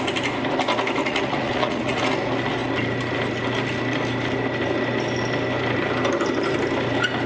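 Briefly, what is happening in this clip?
Benchtop drill press running steadily, its twist bit drilling a metal scope-riser plate, with scattered clicks and scraping as the bit bites.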